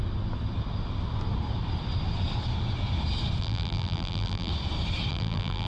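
Distant engine noise: a steady low rumble with a high whine that swells about halfway through and then eases off.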